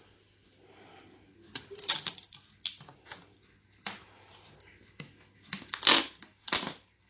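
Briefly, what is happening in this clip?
Black heavy-duty adhesive tape being pulled off its roll in short, rasping strips, over and over, as it is wound tightly around a stroller's handle tube.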